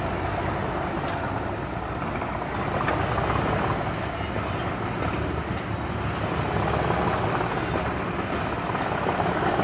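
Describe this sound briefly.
Diesel locomotive engine running with a steady low rumble.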